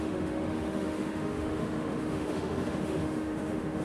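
Scania K230UB city bus heard from inside the passenger cabin while driving: its rear-mounted five-cylinder diesel runs with tyre and road noise and a steady whine throughout.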